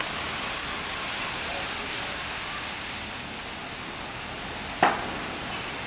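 Steady background hiss with a single sharp click about four and a half seconds in.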